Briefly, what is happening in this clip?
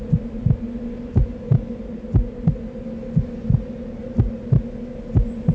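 Film sound-design heartbeat.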